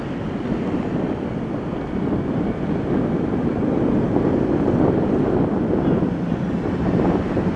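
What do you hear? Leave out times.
Motorbike ride through city traffic: the bike's engine and surrounding cars and motorbikes make a steady road noise.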